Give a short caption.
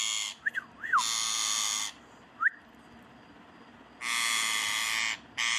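Indian ringneck parakeet screeching.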